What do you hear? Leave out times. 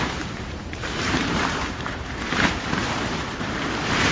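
Wind gusting through the forest trees in rising and falling swells.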